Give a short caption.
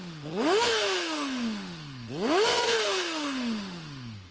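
Motorcycle engine revving again and again.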